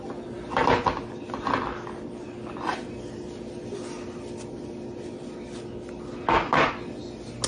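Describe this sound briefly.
Glass canning jars handled on a tabletop as their rims are wiped with a cloth, giving scattered light knocks and clinks.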